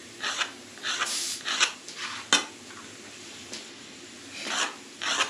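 Kitchen knife cutting rolled-out dough into noodle strips on a board: short rasping strokes about every half-second, with a pause in the middle and a sharp click about two and a half seconds in.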